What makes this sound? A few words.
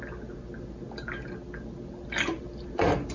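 drink can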